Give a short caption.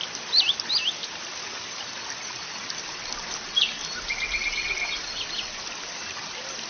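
Waterfall rushing steadily.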